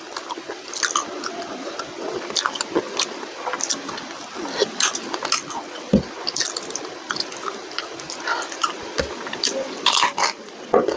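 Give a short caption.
Close-miked eating: a man chewing and biting on curry, rice and a chicken leg, with many sharp wet mouth clicks and occasional crunches.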